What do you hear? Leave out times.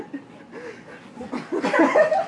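Pillow fight.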